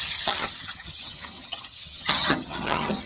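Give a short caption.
Unhusked paddy rice shovelled off a trailer, grain rushing and sliding down with a hiss.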